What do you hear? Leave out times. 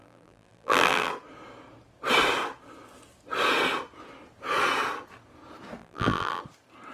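A man breathing hard and loud close to the microphone.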